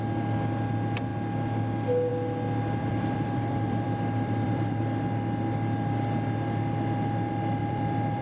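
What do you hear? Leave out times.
Boeing 777-300 cabin noise in the climb after takeoff, heard beside the engine: a steady jet-engine drone and rushing air with a constant whine.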